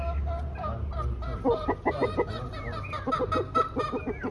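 A flock of chickens clucking. A quick run of short, rapid clucks starts about one and a half seconds in and carries on through the rest.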